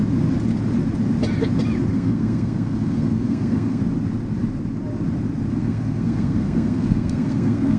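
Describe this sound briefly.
Steady low rumble of a Boeing 777-300ER's GE90-115B engines and airflow heard inside the passenger cabin while the jet taxis.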